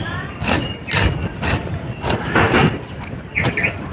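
A small metal blade digging and scraping in soft, damp garden soil: irregular sharp scrapes and clicks about every half second.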